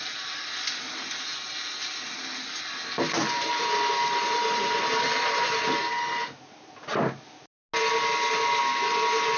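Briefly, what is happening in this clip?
Lego electric motor driving a Technic gear train and a spinning Reuleaux-triangle rotor, running with a steady whirr and a thin whine.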